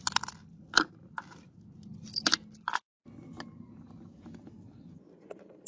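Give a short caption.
Hard metal clinks from a steel two-jaw bearing puller and drill parts being handled.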